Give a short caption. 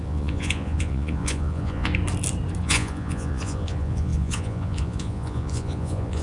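Plastic sauce sachet crinkling in the hands as it is torn open and squeezed: a scatter of sharp crackles and clicks.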